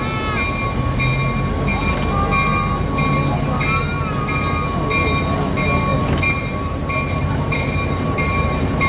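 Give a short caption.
EMD SW8 diesel switcher's air horn sounding the grade-crossing pattern: two long blasts, one short.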